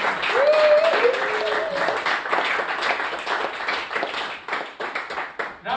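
Small audience applauding, with a voice calling out over the clapping early on; the applause peaks about half a second in and then gradually thins.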